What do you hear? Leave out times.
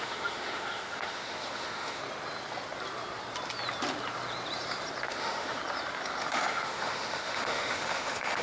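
Mountain bikes coming closer over a rocky dirt trail.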